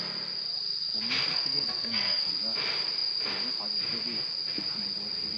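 Insects droning steadily at one high, unchanging pitch.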